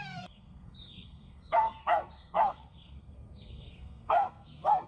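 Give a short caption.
A dog barking in short, sharp barks in groups of two or three.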